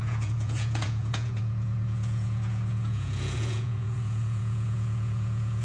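A large engine running steadily at a low, even pitch, with several sharp knocks and clatter in the first second and a half.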